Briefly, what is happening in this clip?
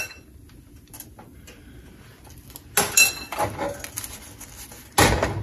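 A metal utensil clinking and knocking against a pan and bowl while shrimp and pork filling is spooned in. There are a few separate strikes, some with a brief metallic ring.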